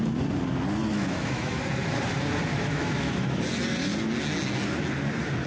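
Motocross bike engines revving hard and backing off again and again, the pitch rising and falling several times.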